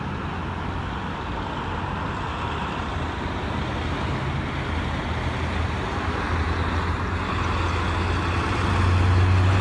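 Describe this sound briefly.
Road traffic passing with car horns honking.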